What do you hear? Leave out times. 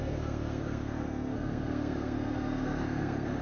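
ATV engine running steadily while riding, close up. Its pitch falls and climbs again a few times as the throttle is eased off and reapplied.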